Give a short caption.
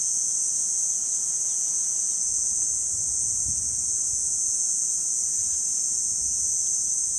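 Steady, high-pitched chorus of insects droning without a break, with a few faint low rumbles now and then underneath.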